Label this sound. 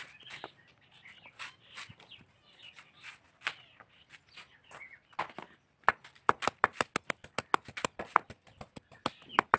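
knife chopping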